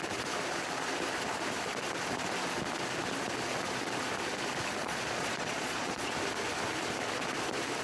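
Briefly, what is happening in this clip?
Steady rain falling, an even hiss with many small scattered drop ticks.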